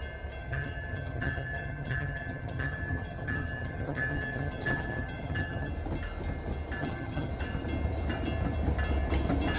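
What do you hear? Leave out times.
Two EMD SD60E diesel locomotives running slowly by with a steady low rumble.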